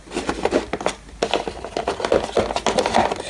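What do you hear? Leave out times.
Plastic board-game miniatures being fingered and pried out of their slots in a black insert tray: an irregular run of small clicks, scrapes and rustles.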